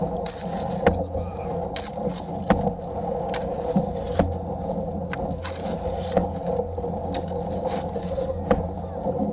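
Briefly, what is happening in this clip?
Canoe paddling.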